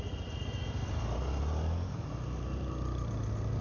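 TVS Raider 125's single-cylinder engine running under way, its note rising briefly about a second in and then settling, with wind noise over the helmet microphone.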